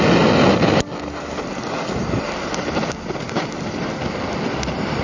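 Handheld gas torch blowing a hissing flame into kindling to light a campfire. The noise is loudest for about a second and a half, then drops suddenly and goes on at a lower level.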